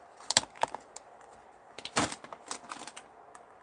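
Light plastic clicks and taps from handling a clear photopolymer stamp case and an acrylic stamping block: a few single clicks, then a louder cluster of taps about two seconds in.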